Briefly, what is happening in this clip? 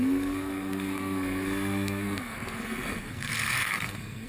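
Personal watercraft (jet ski) engine running hard over rough waves, its pitch repeatedly dropping and climbing again as the throttle is eased and opened.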